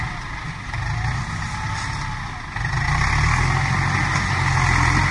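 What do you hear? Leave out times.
New Holland TS90 tractor's diesel engine running as its front blade pushes heaps of soil.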